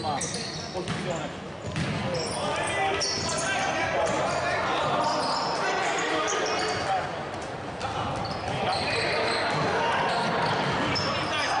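Indoor futsal play: the ball knocked and bouncing on the wooden court, with many short high squeaks from players' shoes and indistinct shouting from players and spectators, echoing in the large hall.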